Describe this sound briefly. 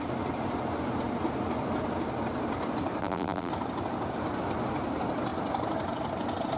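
Two English Electric Class 37 diesel locomotives passing under power with a snowplough, their engines running hard.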